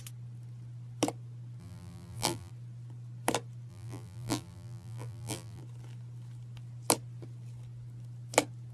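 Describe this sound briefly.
Hands playing with slime.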